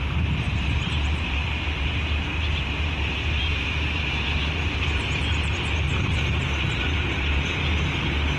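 Diesel locomotive engine running steadily at a low idle, with a deep even hum.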